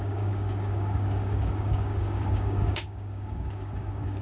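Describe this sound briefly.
Homemade spot welder's transformer humming steadily while two 1-inch nails are pressed between its electrodes.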